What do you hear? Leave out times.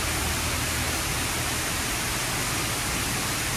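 Water Wizard car-wash arch spraying high-pressure water, a steady loud hiss of spray with a low machinery hum underneath.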